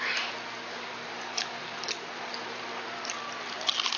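Close-miked chewing and wet mouth sounds, with a few sharp crunches and a quick cluster of crisp crunches near the end as a hard-shell taco is bitten into.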